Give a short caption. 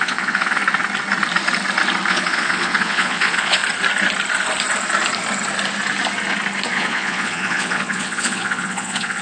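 HO-scale model trains running on the layout: a faint steady hum from the locomotive motors with a continuous rattle and small clicks of wheels on the track.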